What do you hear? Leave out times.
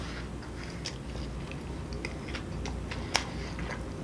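A person chewing and biting into a burger, with many short, sharp mouth clicks scattered throughout.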